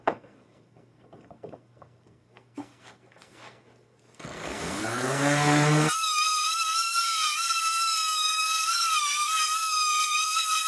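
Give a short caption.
A few light knocks as wooden boards are handled on a workbench.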